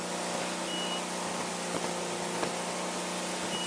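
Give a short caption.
Ski boat's engine running at a steady 32 mph towing a slalom skier, over the hiss of wind and spray. Eight short high beeps come from the boat's speed-control unit as it passes the entry gate, the six slalom buoys and the exit gate.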